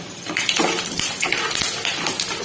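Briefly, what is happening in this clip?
Peanuts and chana dal frying in hot oil in a kadai on a low flame, with irregular sharp crackles and pops.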